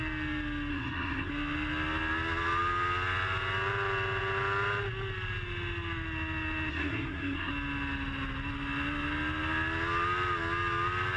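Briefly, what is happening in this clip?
Racing superbike's engine heard from its own onboard camera, the pitch sinking into the slower corners and climbing out again.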